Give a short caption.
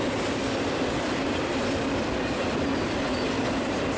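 Freight cars of a long CSX intermodal train, flatcars carrying highway trailers, rolling past close by: a steady loud rush of steel wheels on rail with a running clickety-clack.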